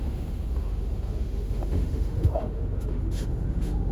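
MAZ-203 city bus engine running at a standstill with a steady low rumble, close by. A few sharp clicks come near the end.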